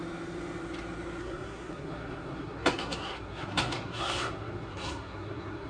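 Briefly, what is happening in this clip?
A steady machine hum, with scattered knocks and clatter as metal parts of a traction bed frame and a board are handled and fitted.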